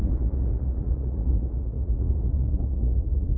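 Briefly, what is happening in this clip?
Thunder rumbling, a deep continuous low rumble from a lightning storm.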